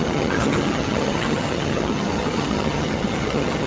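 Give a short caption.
Container freight train hauled by a Korail Hyundai Rotem–Toshiba electric locomotive passing close by. A high tone falls in pitch as the locomotive goes by.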